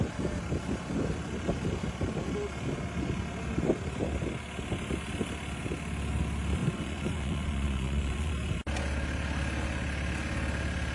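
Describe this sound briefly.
A boat's engine running steadily under way, a low drone.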